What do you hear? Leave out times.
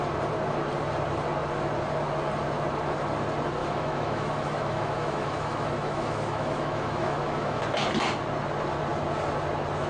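A steady low mechanical hum, like a running fan, with a few light clicks and taps as a comb and a flat iron are handled in the hair.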